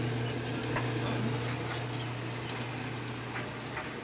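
Steady low mechanical hum, with a few short light clicks and taps over it.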